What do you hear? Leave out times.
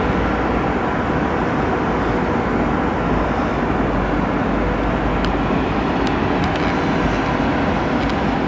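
Steady urban background noise: a continuous low rumble of distant city traffic with a faint steady hum running through it.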